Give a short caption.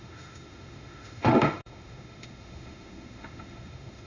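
Kitchen handling while seasoning in a stainless steel bowl.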